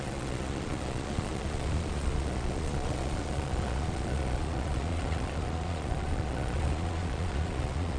福文村, Chihshang Township - Near the station
Near the station, Train arrival and departure, Very hot weather
Zoom H2n MS+ XY